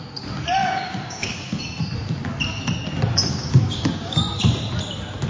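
Basketball game on a hardwood gym floor: sneakers squeaking in short bursts, the ball bouncing, and voices calling out.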